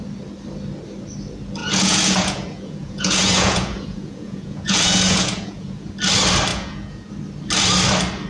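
Industrial sewing machine stitching in five short spurts of about half a second each, stopping between them as the fabric is guided under the foot. A faint low hum carries on between the spurts.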